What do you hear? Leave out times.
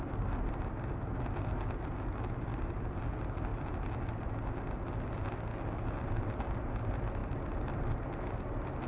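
Steady low rumble of a car cruising at highway speed, heard from inside the cabin: road, engine and wind noise running evenly without a break.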